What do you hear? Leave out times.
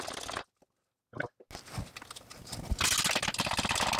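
Hand gear-oil pump on a bottle of automatic transmission fluid being worked steadily, a fast mechanical clattering, as fluid is pumped into the transmission fill hole. It comes in two long stretches.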